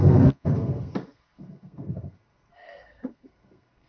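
Rustling and dull knocks as a person shifts their body back onto an inflatable exercise ball. The sound is loudest in the first second, then turns to fainter, scattered shuffling.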